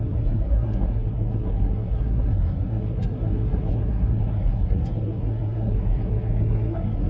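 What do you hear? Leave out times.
Caterpillar motor grader's diesel engine running steadily, heard from inside the cab as the machine works along cutting a channel.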